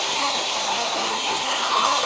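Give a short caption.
Steady, unbroken rush of white water over river rapids.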